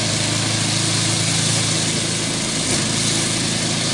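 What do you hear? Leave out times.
Small petrol engine of a walk-behind mower running steadily as it is pushed through tall, thick grass.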